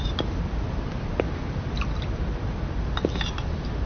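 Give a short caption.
Porcelain spoon clinking lightly against a china bowl, with scattered small clinks over a low steady hum.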